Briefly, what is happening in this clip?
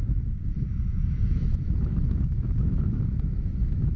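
Wind from a paraglider's flight buffeting an action camera's microphone: a loud, steady low rumble.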